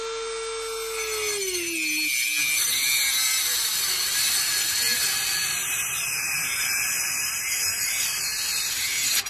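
Handheld rotary tool with an abrasive cutoff wheel cutting through a metal axle rod. The motor starts with a high whine, and its pitch drops as the wheel bites into the rod and a loud grinding hiss takes over. The whine rises again briefly just before the tool stops, near the end.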